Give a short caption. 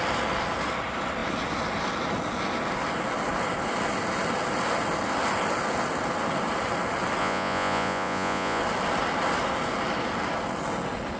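Handheld gas torch flame hissing steadily while it burns carbon out of a chainsaw's spark arrestor screen and exhaust deflector.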